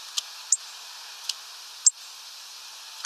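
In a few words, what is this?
hawfinch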